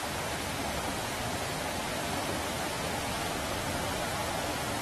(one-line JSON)
{"title": "Guanyin Waterfall, Puli Township - waterfall and stream", "date": "2016-12-13 14:18:00", "description": "waterfalls, stream\nZoom H2n MS+ XY", "latitude": "23.99", "longitude": "121.04", "altitude": "686", "timezone": "GMT+1"}